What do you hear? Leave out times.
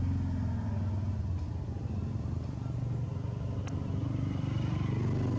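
A motorbike engine running nearby with a steady low hum that drifts slightly in pitch.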